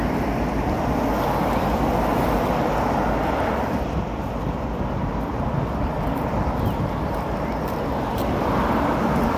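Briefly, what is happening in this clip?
City traffic noise: cars passing one after another.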